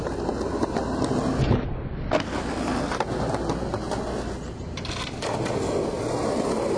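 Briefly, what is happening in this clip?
Skateboard rolling on rough asphalt: a steady rumble of the wheels, broken now and then by sharp clacks of the board popping and landing.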